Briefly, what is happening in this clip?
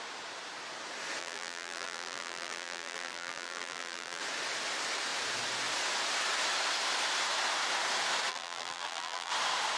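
Storm wind and heavy rain rushing, heard through a doorbell camera's microphone.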